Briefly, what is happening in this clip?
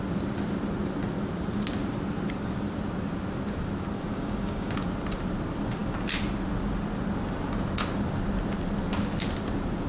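Light clicks and taps of small parts as the HTC One M9's bare frame and a precision screwdriver are handled, over a faint steady hum.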